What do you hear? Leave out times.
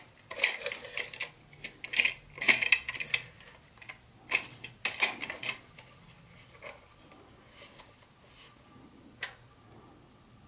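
Handling noise from a plastic toy locomotive being lifted from and turned over above its plastic packaging tray.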